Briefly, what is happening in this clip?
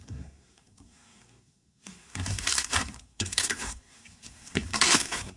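Soft pale green slime being squished, stretched and pressed by hand, giving crackly clicks and pops as it pulls and folds.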